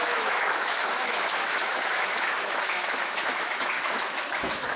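Spectators applauding at the end of a handball match, with the sports hall's echo.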